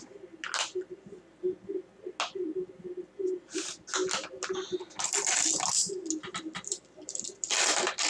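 Irregular clicks, taps and scraping rustles of makeup items being handled on a table, the longest scraping stretches about halfway through and again near the end.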